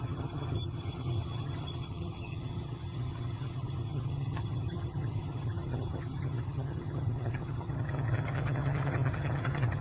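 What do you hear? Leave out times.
A Sexton self-propelled gun's Continental R-975 nine-cylinder radial engine running with a steady low drone.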